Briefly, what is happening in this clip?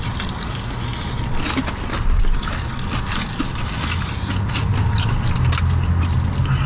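Crispy fried chicken wings being bitten and chewed.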